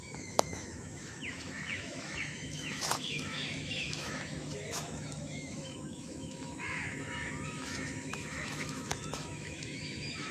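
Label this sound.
birds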